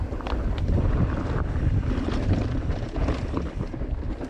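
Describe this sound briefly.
Mountain bike riding down a loose, rocky dirt trail: the tyres crunch over gravel and the bike rattles over bumps.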